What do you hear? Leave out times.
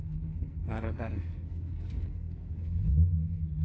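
Volkswagen Bora's engine and road rumble heard inside the cabin while driving.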